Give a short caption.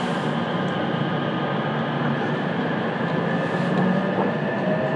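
Running sound inside a JR West 227 series electric train as it gathers speed: a steady rumble of wheels on rail.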